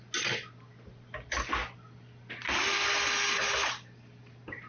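Cordless drill driver spinning for about a second with a steady motor whine, backing a screw out of the fuser unit's frame. A few light clicks come before it.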